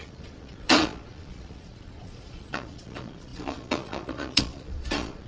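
Cookware clattering as pots are moved and set down: a loud knock about a second in, then a run of lighter clinks and a second sharp knock about four and a half seconds in.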